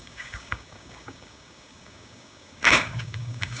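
A gold foil playing card bent between the fingers and snapped, giving one sharp, loud snap nearly three seconds in, after a few faint clicks of the cards being handled.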